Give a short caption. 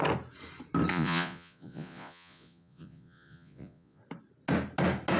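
A small knife scraping and cutting into a wooden board by hand.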